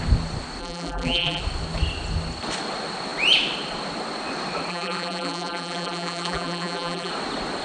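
Outdoor ambience of a steady, high-pitched insect drone, with a bird giving two short rising calls about two seconds apart. A low rumble stops about two and a half seconds in.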